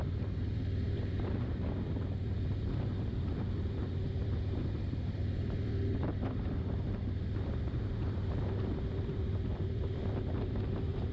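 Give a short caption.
Harley-Davidson Road King's V-twin engine running steadily at highway cruising speed, with wind noise on the microphone.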